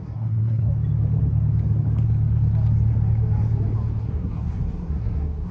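A Chevrolet C8 Corvette's V8 engine running at low revs: a steady low engine sound that eases off slightly near the end.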